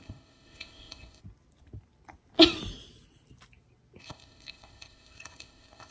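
German shepherd puppy chewing and mouthing a piece of banana: scattered small, quiet chewing clicks, with one louder short sound about two and a half seconds in.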